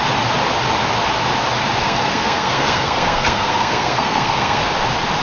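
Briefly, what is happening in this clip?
Steady hiss of forest background noise, with a few faint light clicks as the bamboo eel trap is handled.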